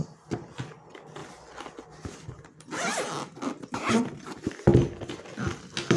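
Zipper of a hard-shell headphone carrying case being pulled open, with knocks and rustles as the case is handled; a sharper knock about four and a half seconds in.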